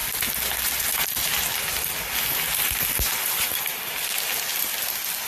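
Egg frying in oil in a stainless steel skillet: a steady sizzle with fine crackling, and one sharp click a little past halfway.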